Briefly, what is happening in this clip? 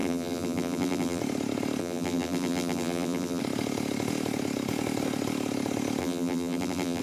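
Two-stroke chainsaw running at a steady speed for most of the time.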